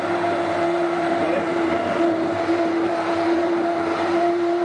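Electric hand blender running steadily, its blade whizzing through soft cooked pumpkin to purée it. The motor holds one steady whine, dipping slightly in pitch near the end.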